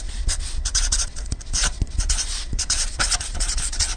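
Pen scratching on paper in quick, irregular strokes, the sound of handwriting.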